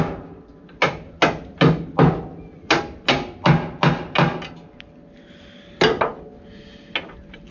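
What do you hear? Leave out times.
Hammer blows on a rusted steel frame rail, knocking it loose from a truck chassis.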